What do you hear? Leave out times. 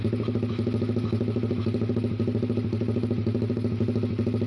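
Suzuki Satria FU 150 fuel-injected single-cylinder engine idling steadily with the throttle closed at about 1600 rpm. It is running on the Thai-style 'timing kuda' idle tune mapped through a BRT Juken 5 ECU.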